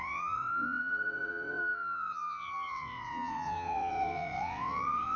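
Ambulance siren wailing: one slow rise in pitch, a long slow fall, then rising again near the end.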